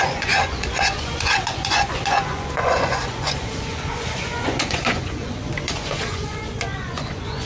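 A wooden-handled ladle scraping and knocking against a bowl as the last of the canned fish in tomato sauce is scraped into the soup pot, a quick run of sharp scrapes and clacks, then a few more strokes as the ladle stirs the soup.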